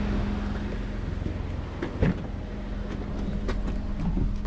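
A motor vehicle's engine running, heard as a steady low rumble with a humming tone that stops just before the end, and a few faint clicks over it.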